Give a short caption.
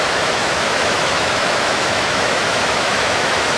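Heavy rain falling steadily, a dense even hiss with no single drops standing out.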